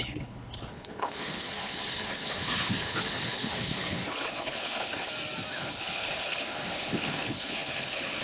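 A steady spraying hiss lasting about eight seconds that cuts off suddenly. It is followed near the end by quick, even rattling clicks of a spray-paint can's mixing ball as the can is shaken.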